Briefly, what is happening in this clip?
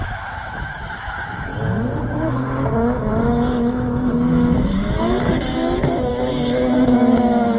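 Drift cars sliding through a corner, their engines revving up and down hard with tyres screeching. The sound cuts off abruptly a few times.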